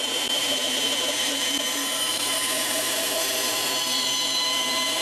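Bandsaw running steadily, its narrow blade making a slow, careful cut through a plywood template, with a faint whine over an even hiss.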